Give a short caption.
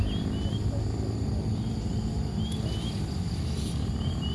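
Outdoor ambience with a steady low rumble and a bird's short rising chirps, repeated quickly for a stretch.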